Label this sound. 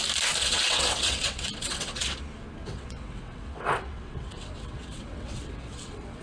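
card pack wrapper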